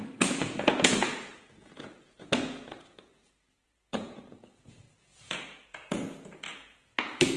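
A thin plastic soda bottle partly filled with water being gripped and handled: a string of about seven separate crackles, knocks and sloshes as the plastic flexes and the water moves inside.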